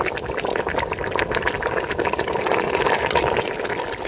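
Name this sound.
boiling pot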